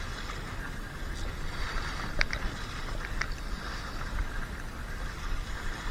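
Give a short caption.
Wind buffeting the microphone over the steady rush of water along the hull of a Laser 2 sailing dinghy under way in strong wind, with a few faint ticks.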